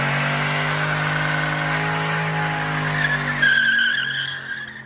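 Lexus LS400's V8 engine held at high, steady revs during a burnout, with the rear tyres spinning and squealing. Near the end the squeal rises in pitch, then the engine drops off and the sound fades.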